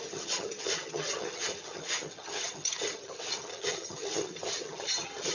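Steel drag scraping across soft Bath stone in quick back-and-forth strokes, about three a second, dragging the surface down to the marked line of the cavetto.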